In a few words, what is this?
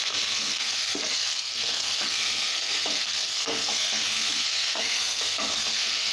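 stir-frying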